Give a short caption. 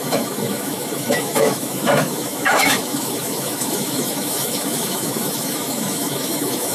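Chillies, garlic and shallots frying in oil in a wok, a steady sizzle.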